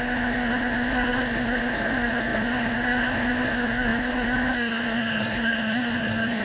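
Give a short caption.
Formula Renault 2.0 single-seater's four-cylinder engine running hard at high, nearly constant revs on full throttle, heard loud from the onboard camera.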